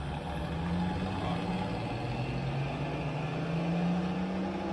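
Nissan 2.8 turbodiesel engine pulling under full load on a chassis dynamometer during a power run, its pitch climbing steadily as the revs rise, heard from inside the cab.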